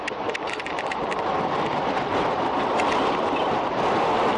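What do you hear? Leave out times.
Running noise of a moving passenger train heard from an open coach doorway.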